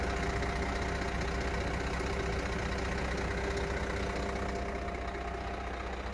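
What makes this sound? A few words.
truck engine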